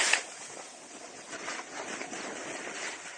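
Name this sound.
skis on snow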